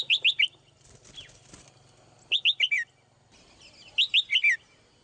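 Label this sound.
bulbul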